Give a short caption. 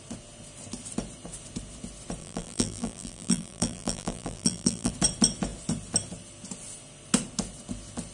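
Fingers patting and pressing a ball of yeast dough flat on a wooden board.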